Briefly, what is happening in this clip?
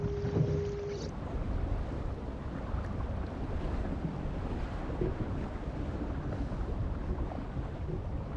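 Wind buffeting the microphone with water rushing and splashing along the hull of a small sailboat under sail in choppy water.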